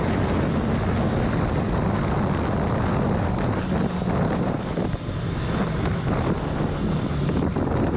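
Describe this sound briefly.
Sport motorcycle cruising at road speed: heavy wind buffeting on the camera microphone over a steady engine note.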